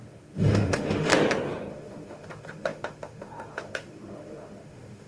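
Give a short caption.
Fingernails tapping and clicking on a small plastic toy refrigerator as it is handled.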